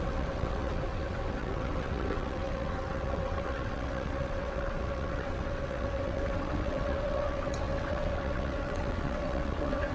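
Electric bike's drive whining at a steady pitch over the low rumble of tyres on asphalt and wind while cruising.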